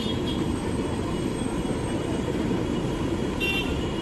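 Jalebis deep-frying in a karahi of hot oil over the stall's burner: a steady low rumbling noise, with a short metallic clink about three and a half seconds in.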